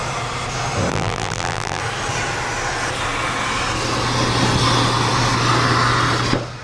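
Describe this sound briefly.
Vulcan computerized plasma cutting table cutting sheet metal: the torch arc gives a steady hiss.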